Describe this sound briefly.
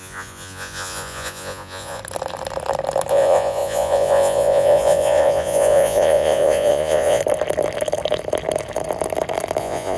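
A few light clinks and knocks of glass and metal as a French press is handled.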